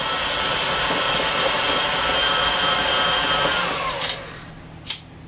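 Electric stand mixer running at medium speed with a steady motor hum, its beater whipping mashed potatoes with cream. About three and a half seconds in it is switched off and the motor winds down, followed by a sharp click about a second later.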